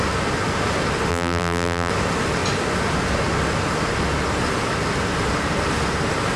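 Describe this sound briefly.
A loud, steady rushing rumble of background noise, with a few faint clicks now and then.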